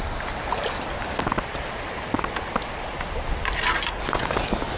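Wind buffeting the microphone in a steady low rumble, with several sharp clicks and knocks from the pole and tackle being handled, and light splashing at a landing net in the water.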